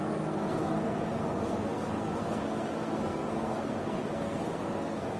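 Isuzu Erga city bus's diesel engine running at a steady speed, heard from inside the passenger cabin as an even drone over road and body noise.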